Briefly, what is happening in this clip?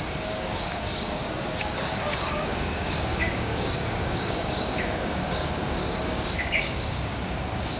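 Wild birds chirping and calling in short repeated notes over a steady low rumble of outdoor background noise.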